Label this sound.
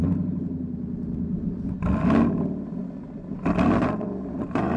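car engine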